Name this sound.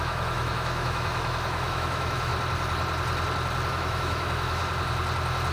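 boat engine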